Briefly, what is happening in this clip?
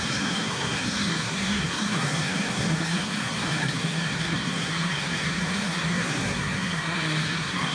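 CONTEC Omega 450 single-disc floor grinder running steadily, its electric-motor-driven grinding disc stripping carpet glue and filler from a mastic asphalt floor: a steady low hum under an even grinding hiss.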